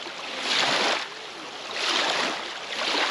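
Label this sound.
lake waves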